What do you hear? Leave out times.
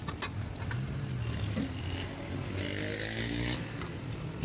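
Street traffic.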